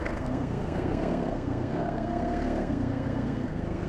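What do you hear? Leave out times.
2017 Yamaha WR450F dirt bike's single-cylinder four-stroke engine under way, its revs rising and falling repeatedly with the throttle and gear changes.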